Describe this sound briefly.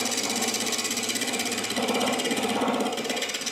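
Carbide roughing tool scraping the outside of a wood bowl blank spinning on a lathe: a loud, rapid chattering cut, the blank still out of round so the tool meets wood in quick pulses with every turn.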